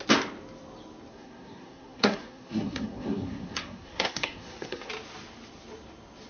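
A metal measuring spoon knocking against a plastic measuring cup, with sharp clicks about one second and two seconds in, then scraping as it stirs miso seasoning in the cup, followed by several lighter knocks.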